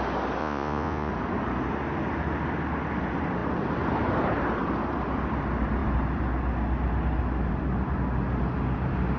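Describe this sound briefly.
Steady rumble of a Condor Airbus A330neo's jet engines as the airliner climbs away after takeoff, heard with road traffic.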